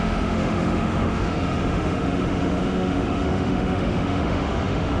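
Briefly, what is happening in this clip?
Arctic Cat ATV riding along a gravel trail at cruising speed: a steady engine drone with a thin steady whine over it, mixed with wind and tyre noise.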